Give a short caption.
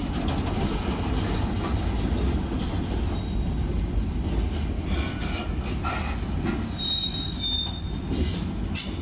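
Covered hopper cars of a freight train rolling past close by: a steady low rumble with the clatter of steel wheels over the rail joints.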